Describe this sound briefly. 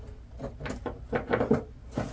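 Foam wing panel of an RC plane being handled and slid onto the fuselage's carbon spar tubes.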